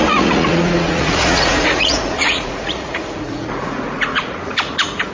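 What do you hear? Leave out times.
Streak-eared bulbul calling: a string of short, sharp chirps and slurred notes.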